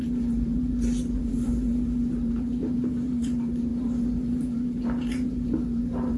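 Soft mouth sounds of eating chicken feet by hand: chewing and sucking on fingers, with a few faint wet clicks, over a steady low hum.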